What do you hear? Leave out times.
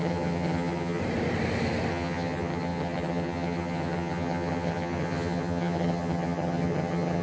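Heavy truck's diesel engine running steadily, heard from inside the cab, with a constant drone and road rumble as the loaded truck descends a steep mountain grade.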